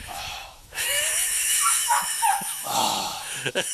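A man panting and blowing hard through an open mouth, with a few short groans, from the burn of a raw Trinidad Scorpion chili pepper. A sharp knock comes near the end.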